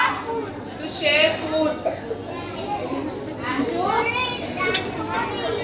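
Young children's voices speaking in short, high-pitched phrases.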